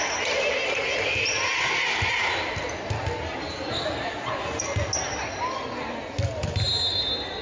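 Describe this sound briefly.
Indoor volleyball match in a large gymnasium.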